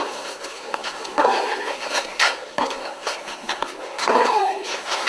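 Tennis rally on a clay court: a ball is struck back and forth with rackets in sharp pops about every second or so. Some hits come with a player's short falling grunt or shout.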